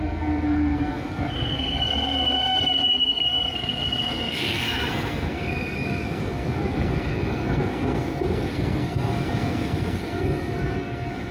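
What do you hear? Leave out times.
Red Meitetsu electric train approaching and passing close by.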